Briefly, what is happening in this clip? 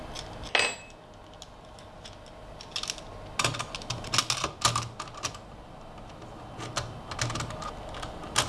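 Irregular clicks and taps of a hard plastic 3D-printed frame and small screws being handled and fitted onto an aluminium CNC bed, over a faint steady hum.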